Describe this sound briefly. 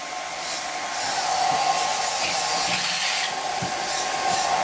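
Cooling fan of a HANSHI 140A handheld inverter stick welder running.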